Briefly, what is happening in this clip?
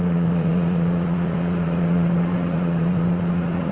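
Komatsu PC2000 hydraulic excavator's big V12 diesel drones steadily as it works.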